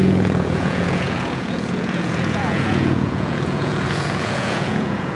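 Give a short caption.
Engines of a long procession of motorcycles passing one after another, a continuous drone whose pitch rises and falls as each bike goes by.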